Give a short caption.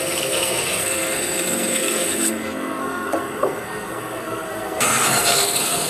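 Band saw blade cutting through logs and a block of wood, in a series of short clips that change abruptly.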